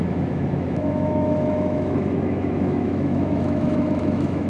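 Diesel passenger train running, heard from inside the carriage: a steady low rumble of engine and wheels on the rails, with a faint high whine that comes in about a second in and again near four seconds.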